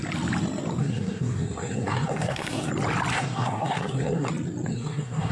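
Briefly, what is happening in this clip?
Water sloshing and splashing as someone moves through shallow flood water, with scattered small knocks.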